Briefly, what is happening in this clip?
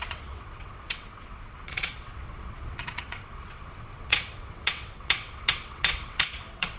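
Long ratchet-type torque wrench clicking on connecting-rod cap bolts as they are tightened to torque.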